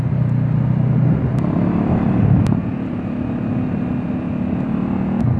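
Honda CB500X parallel-twin engine with a GPR Furore Nero exhaust, heard from the rider's seat while cruising steadily, then dropping in level about halfway through.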